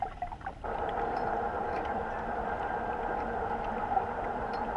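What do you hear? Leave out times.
Underwater recording: faint scattered crackling clicks.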